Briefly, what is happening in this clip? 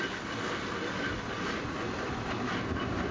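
Grenville steam carriage running along the road, heard from on board: a steady mechanical clatter from its engine and wheels.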